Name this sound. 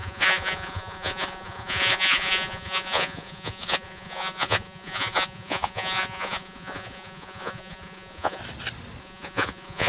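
trowel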